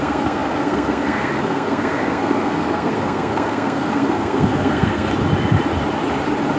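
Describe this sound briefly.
Steady low background hum.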